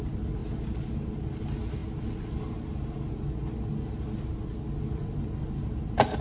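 A steady low hum of several fixed low tones, with one sharp click about six seconds in.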